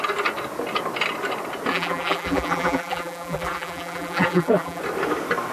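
Hand-hauled cable car's pulley wheels rattling and clicking along the steel cable as it is pulled up the second, uphill half of the span, with a short burst of voice partway through.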